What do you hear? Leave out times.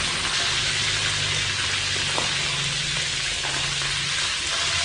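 A whole frog frying in hot oil in a wok: a steady sizzle with small crackles now and then.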